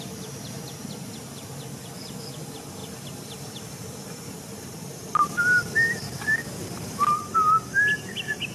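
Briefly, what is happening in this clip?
A bird calling.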